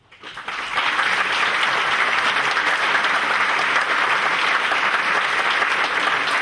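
Audience applauding: after near silence, the clapping starts about half a second in and swells within half a second into full, steady applause.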